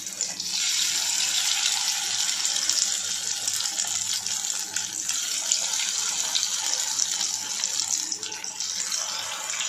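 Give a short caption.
Batter-coated baby potatoes deep-frying in hot oil in a kadai.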